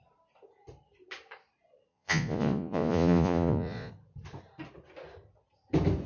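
Knocks and thumps of things being handled: a few faint clicks, then a loud clattering, rustling burst with several knocks about one and a half seconds in, and a shorter burst of thumps near the end.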